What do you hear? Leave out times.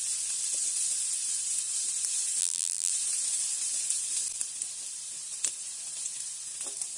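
Garlic, ginger and chopped onion sizzling in hot oil in a nonstick wok, with small scrapes and taps of a spatula as they are stirred.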